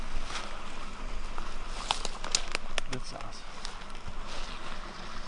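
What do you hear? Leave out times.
Leafy brush rustling, with sharp snaps and crackles of twigs, as someone pushes a hand and body through thick undergrowth and steps through dry leaf litter, over a steady low rumble.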